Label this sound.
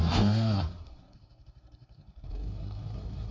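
utility vehicle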